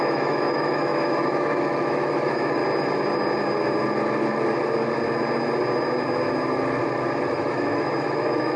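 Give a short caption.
USA Trains SD70 large-scale model diesel locomotive switched abruptly to full power, its onboard diesel sound and smoke unit running with the motor blocks.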